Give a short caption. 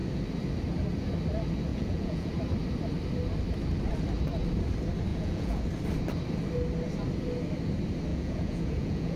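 Jet airliner cabin noise while taxiing: a steady low rumble of the engines at idle and the aircraft rolling over the pavement.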